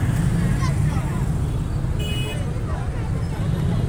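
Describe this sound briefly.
Busy market street noise.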